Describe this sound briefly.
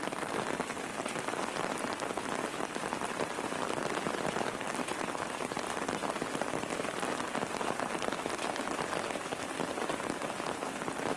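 Steady rain falling and pattering on the station platform and track.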